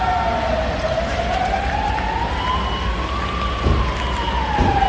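Emergency vehicle siren wailing slowly: its pitch falls, rises over a couple of seconds, then falls again, over a steady low rumble of street noise.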